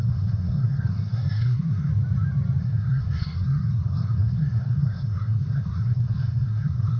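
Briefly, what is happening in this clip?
A flock of geese honking and chattering, faint over a steady low rumble that is the loudest sound.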